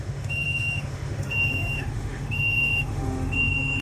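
Kubota SVL compact track loader's diesel engine running steadily while its reversing alarm beeps four times, about once a second. The sound cuts off abruptly near the end.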